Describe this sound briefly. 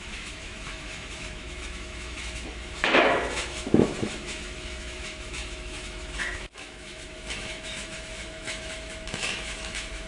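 Stick (arc) welder crackling as a bead is laid along the edge of a steel excavator panel, repairing a corroded section.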